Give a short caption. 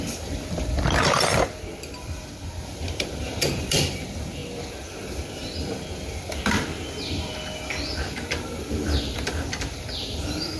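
Scattered metal clinks and knocks of hand tools on a motorcycle engine as the magneto flywheel is worked off with a puller.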